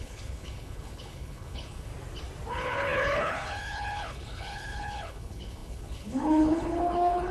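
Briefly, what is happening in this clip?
Elephant calls over steady low background noise.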